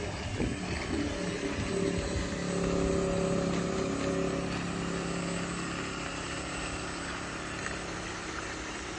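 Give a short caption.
Electric motors and plastic gearboxes of radio-controlled model vehicles whining as a toy bulldozer pushes a stuck toy dump truck through mud.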